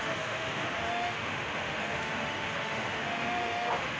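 Steady rushing roar of the distant waterfalls, with faint snatches of voices over it.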